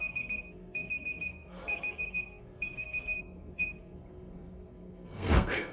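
Interval timer beeping: four quick bursts of several high beeps each, about a second apart, then one last single beep. Together they mark the end of a timed exercise set. A short whoosh follows near the end.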